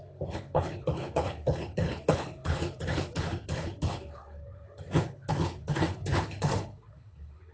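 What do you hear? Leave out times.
Coconut being grated by hand.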